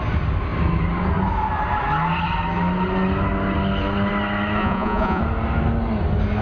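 Car engine running hard and tyres skidding as the car drifts through a cone course. The engine note climbs about two seconds in, holds steady for a few seconds, dips briefly near the end and rises again.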